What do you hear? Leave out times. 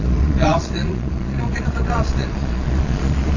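Plaxton Beaver 2 minibus heard from inside the passenger cabin while driving.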